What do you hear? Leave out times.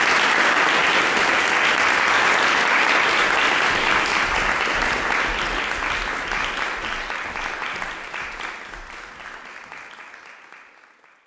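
Audience applauding.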